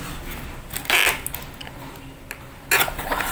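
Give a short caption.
Plastic bubble wrap and a cardboard box being handled as a wrapped package is pulled out: steady crinkling and rustling with a few louder sharp bursts.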